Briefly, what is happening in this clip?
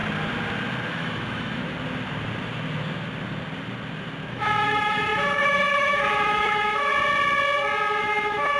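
Iveco fire ladder truck pulling away, its engine noise fading.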